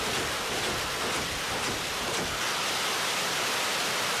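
BM-21 Grad multiple rocket launcher firing a rapid ripple of rockets, heard as a steady, unbroken rushing noise with a low rumble underneath, picked up on a phone microphone.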